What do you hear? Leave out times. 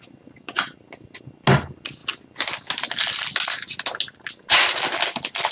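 Plastic wrapper of a hockey card pack being torn open and crinkled by hand: a couple of light clicks.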